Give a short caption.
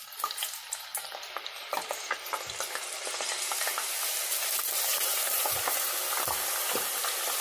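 Thin potato slices deep-frying in hot oil in a pot.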